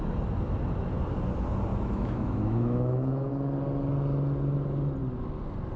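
Wind and road noise of a motorcycle ride. About two seconds in, a vehicle engine note rises, holds steady for a couple of seconds, then fades.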